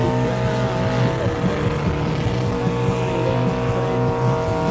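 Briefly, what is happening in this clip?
Pulling tractor's engine running hard at high revs as it drags the weight-transfer sled.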